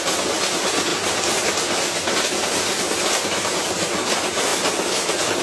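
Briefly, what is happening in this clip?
Washing machine spinning with a heavy unbalanced load, shaking itself apart in a loud, steady, fast clattering rattle.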